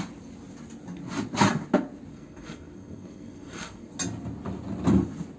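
A plastic laundry basin being knocked about and clothes rubbing as laundry is handled at the open drum of a front-loading washing machine: a handful of short bumps and rustles, with the loudest ones about a second in and near the end.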